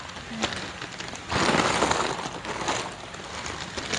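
Plastic packaging bags crinkling and rustling as caramel popcorn is bagged by hand, loudest for about a second and a half in the middle.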